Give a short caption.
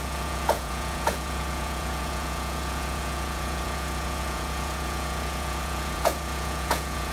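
A small engine running steadily, with a series of sharp cracks over it.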